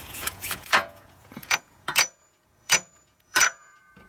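Hammer blows on the steel inner joint of a CV axle, six sharp metallic strikes with a brief ring, about two-thirds of a second apart. They are knocking the axle loose from its splined shaft.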